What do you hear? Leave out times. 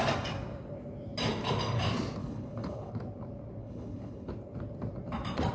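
Small clicks, scrapes and rustles of hands handling wires and a screwdriver working the terminal screws of a DIN-rail circuit breaker.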